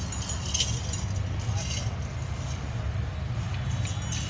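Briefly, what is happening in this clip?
Bells on a decorated bull's anklets and harness jingling in irregular bursts as it walks, over a steady low rumble.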